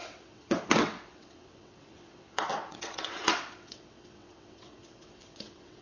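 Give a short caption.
Makeup items being rummaged through.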